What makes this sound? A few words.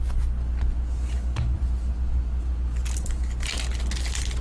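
card pack wrapper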